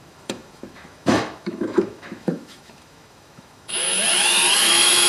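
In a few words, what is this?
drill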